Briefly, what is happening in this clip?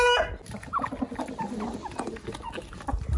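Domestic chickens clucking.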